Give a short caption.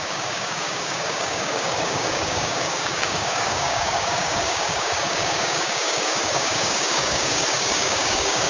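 Narrow cascade waterfall rushing steadily down rocks, a dense, even water noise.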